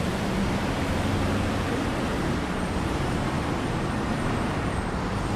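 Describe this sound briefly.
City street traffic: a steady wash of road noise with vehicle engines running and passing.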